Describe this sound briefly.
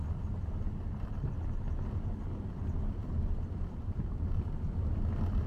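Steady low rumble of a car driving along a road.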